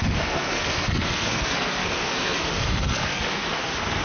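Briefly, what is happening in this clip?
Small surf waves washing and splashing close by.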